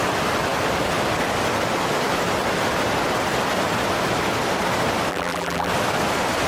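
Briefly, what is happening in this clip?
Steady, unbroken rush of water like a river in flood, an even noise that does not change at all across the whole stretch.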